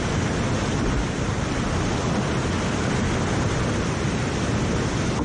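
Whitewater rapids churning close around a kayak: a loud, steady, dense rush of falling, broken water.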